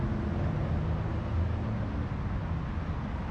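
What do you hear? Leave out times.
Steady road traffic noise.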